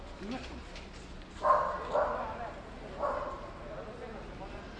Ascolto il tuo cuore, città. I listen to your heart, city. Several Chapters **SCROLL DOWN FOR ALL RECORDINGS - “La flânerie après trois mois aux temps du COVID19”: Soundwalk
“La flânerie après trois mois aux temps du COVID19”: Soundwalk
Chapter CIII of Ascolto il tuo cuore, città. I listen to your heart, city
Wednesday, June 10th 2020. Walking in the movida district of San Salvario, Turin ninety-two days after (but day thirty-eight of Phase II and day twenty-five of Phase IIB and day nineteen of Phase IIC) of emergency disposition due to the epidemic of COVID19.
Start at 7:31 p.m., end at h. 8:47 p.m. duration of recording 38'23'', full duration 01:15:52 *
As binaural recording is suggested headphones listening.
The entire path is associated with a synchronized GPS track recorded in the (kml, gpx, kmz) files downloadable here:
This soundwalk follows in similar steps to exactly three months earlier, Tuesday, March 10, the first soundtrack of this series of recordings. I did the same route with a de-synchronization between the published audio and the time of the geotrack because:
Piemonte, Italia, 10 June 2020